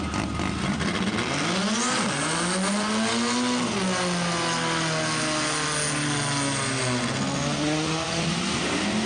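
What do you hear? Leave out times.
Car engine revving hard during a burnout, its pitch climbing and falling again and again, over the hiss and squeal of spinning rear tyres.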